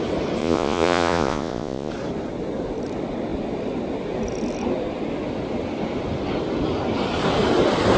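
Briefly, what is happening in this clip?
Sea surf breaking on the shore: a steady wash of waves.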